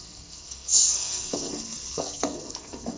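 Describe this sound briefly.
Onion-tomato masala in an aluminium kadai sizzling as water is added.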